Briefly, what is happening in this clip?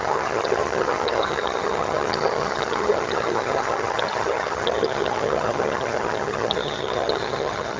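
Small rocky forest stream rushing and splashing over boulders in a steady flow, with short high chirps now and then.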